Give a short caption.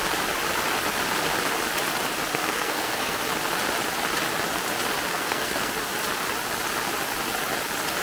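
Heavy downpour falling steadily on a paved lane and the roadside plants, a dense, even hiss of rain.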